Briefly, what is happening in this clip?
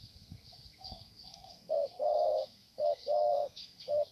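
Male spotted doves cooing over and over, each phrase a short run of a few coos with brief gaps between, the territorial calling drawn out by a decoy bird. A steady faint high hiss sits behind the calls.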